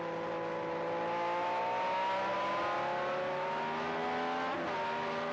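Matra V12 engine of a 1978 Ligier Formula One car, heard onboard, accelerating hard. Its note rises steadily, drops with an upshift about four and a half seconds in, then climbs again.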